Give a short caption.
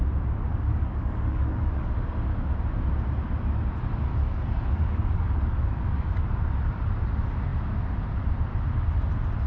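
Steady outdoor background noise.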